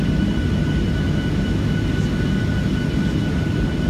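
Airliner cabin noise: a steady low rumble from the jet engines and airflow, with a thin steady high whine over it.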